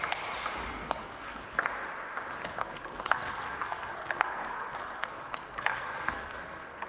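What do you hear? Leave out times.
Many short, sharp clicks and knocks at irregular intervals over a steady background murmur.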